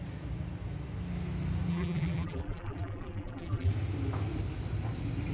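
Electric hair clippers buzzing steadily while trimming short hair.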